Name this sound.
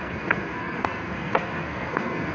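footsteps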